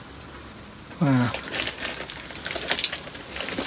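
A man says "wow" once, then faint scattered light clicks and rustles of footsteps and movement among debris on a shed floor.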